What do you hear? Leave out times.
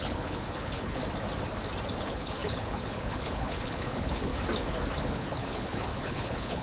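Thin stream of water pouring steadily from a metal spout into a stone water basin at a Shinto shrine's purification fountain, trickling and splashing without a break.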